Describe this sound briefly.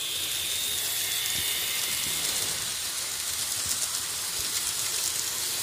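N-gauge model train (651 series coupled to an E353) running along its track.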